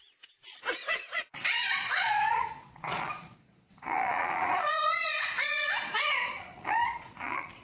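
A dog yipping, barking and whining in a run of short high calls, with one drawn-out wavering whine about halfway through.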